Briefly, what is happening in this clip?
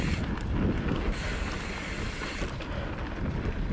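Wind buffeting a helmet or chest camera's microphone while a YT Tues downhill mountain bike rolls fast over dirt, roots and rocks, the bike rattling and knocking over the bumps.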